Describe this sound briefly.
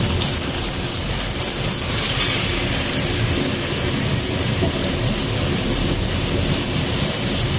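Flour-dredged pieces of cod frying in hot oil, a steady high-pitched sizzle.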